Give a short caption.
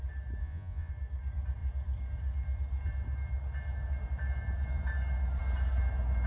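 EMD SD70M-2 diesel locomotive sounding its multi-chime air horn.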